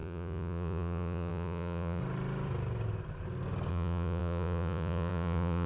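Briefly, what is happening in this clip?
1994 Harley-Davidson Electra Glide's 1340 cc Evolution V-twin under acceleration.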